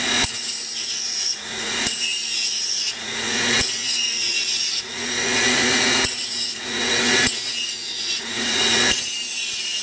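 A Dremel rotary tool with a cutting disc grinding the head of a steel nail flat, in about ten repeated passes of a second or so each with short breaks between them.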